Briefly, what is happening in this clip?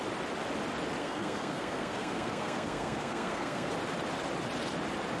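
Cannon River flowing over a shallow, rocky riffle: a steady, even rush of moving water.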